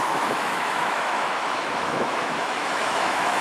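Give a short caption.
BAe Jetstream twin turboprop landing.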